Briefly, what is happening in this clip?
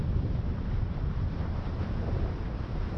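Small speedboat running fast: wind buffeting the microphone and water rushing and splashing along the hull.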